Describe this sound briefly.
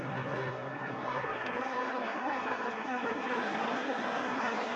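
Air Tractor AT-802AF Fire Boss's Pratt & Whitney PT6A turboprop and propeller running at power as the floatplane flies low past.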